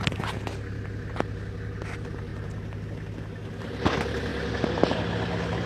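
Vehicle engine idling with a steady hum, with a few short clicks and knocks scattered through it.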